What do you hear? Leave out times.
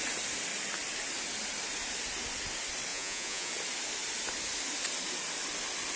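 Water of a small waterfall and mountain stream rushing steadily, with a few faint clicks.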